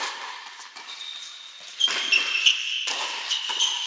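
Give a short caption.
Tennis ball struck by rackets in a doubles rally on an indoor hard court, several sharp hits, with sneakers squeaking on the court surface.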